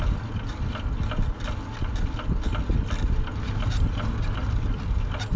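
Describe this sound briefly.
Wind buffeting the microphone over the low rumble of wheels rolling on asphalt, with quick light rattling clicks from the moving pet carrier.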